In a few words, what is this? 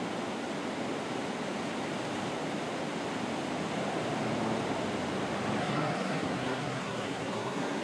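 floodwater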